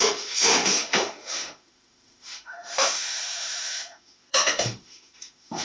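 Kitchen dishes and utensils clattering as they are handled, in several short bursts, with a steady rushing noise lasting about a second near the middle.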